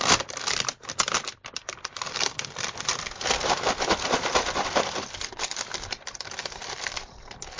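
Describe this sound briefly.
A plastic snack bag inside a cardboard cracker box being pulled open and handled, crinkling and tearing.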